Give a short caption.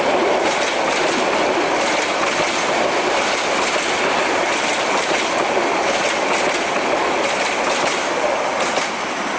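Meter-gauge intercity passenger train's PT INKA coaches rolling past close at speed, wheels clacking steadily over rail joints.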